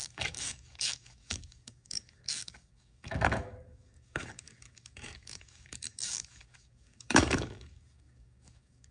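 Small wrench turning a grease zerk fitting in a sway bar link's bushing housing: a run of short metallic clicks and scrapes, with two louder scrapes about three and seven seconds in, stopping about seven and a half seconds in.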